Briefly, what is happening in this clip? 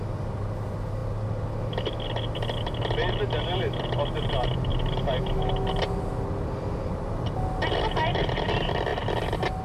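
MG Astor's engine and road noise heard from inside the cabin at track speed, a steady low drone.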